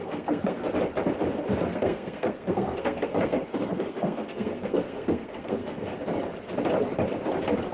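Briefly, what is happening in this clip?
Heavy thunderstorm rain beating down, a dense, irregular crackle of drops striking nearby surfaces over a steady hiss.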